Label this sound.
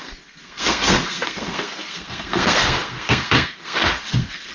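dry bag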